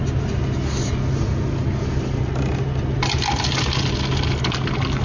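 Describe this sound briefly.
Coffee pouring from a self-serve dispenser into a cup over a steady low hum.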